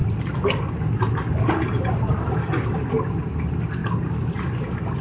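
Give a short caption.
Small sea waves washing and lapping at the shore: a steady low wash with many small splashes and trickles scattered through it.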